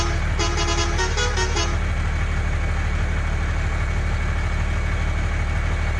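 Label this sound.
vehicle engine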